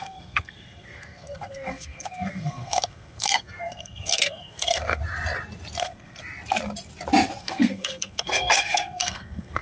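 A muntjac deer biting and chewing raw cauliflower: irregular crisp crunches, with the loudest bites a few seconds in and again near the end.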